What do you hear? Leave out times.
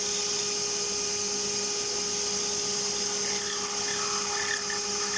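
JET wood lathe running, its motor giving a steady whine.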